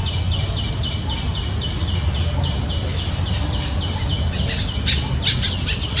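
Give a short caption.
Outdoor ambience: a steady low rumble.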